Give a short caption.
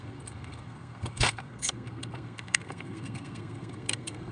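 Small clicks, taps and scrapes of a screwdriver, screws and a metal bracket as a plastic junction box is unscrewed and taken apart.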